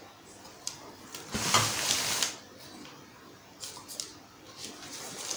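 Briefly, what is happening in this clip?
Handling sounds from a hand moving a canvas board and painting materials on a newspaper-covered table: scattered light taps and clicks.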